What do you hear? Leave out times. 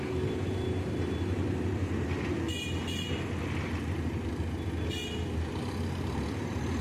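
Diesel engine of a Manitou backhoe loader running steadily as the machine moves.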